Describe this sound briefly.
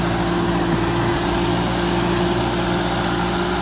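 Kubota M6040SU tractor's four-cylinder diesel engine running steadily at a constant pitch as the tractor drives through a muddy paddy field, the sound dropping briefly a few times.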